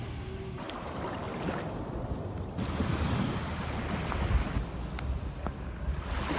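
Small waves washing onto a sandy beach, with wind on the microphone; the noise changes abruptly a few times.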